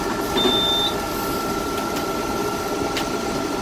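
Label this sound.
laser machine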